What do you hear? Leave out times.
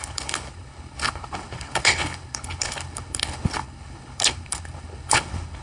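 Clear slime mixed with clay being kneaded, stretched and folded by hand, giving off irregular sticky crackles and pops.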